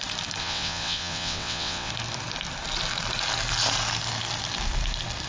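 Oil-rich stuffed brinjal gravy sizzling and crackling in a steel pot, its oil separated out at the end of cooking, with a louder scrape as a spoon stirs through it about three and a half seconds in.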